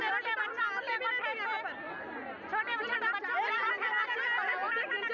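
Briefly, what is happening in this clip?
Speech only: people talking over one another, with crowd chatter behind.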